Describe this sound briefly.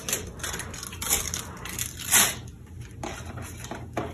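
Gift-wrapping paper and gift bags rustling and crinkling as presents are handled and opened, in irregular bursts.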